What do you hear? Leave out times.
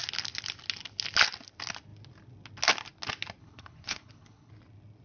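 Foil wrapper of a hockey card pack being torn open and crinkled by hand: a run of crackling rustles.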